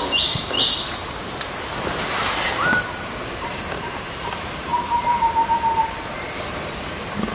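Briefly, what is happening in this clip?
Steady high drone of forest insects, like crickets or cicadas.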